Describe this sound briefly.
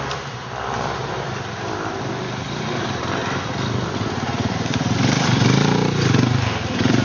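Off-road motorcycle engines revving hard and easing off as dirt bikes climb a forest trail, the pitch rising and falling again and again.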